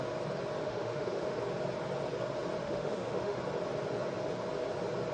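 A steady mechanical whirring hum that does not change.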